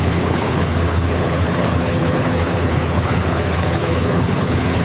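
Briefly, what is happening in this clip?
Freight train of autorack cars rolling past: a loud, steady rumble and clatter of steel wheels on rail.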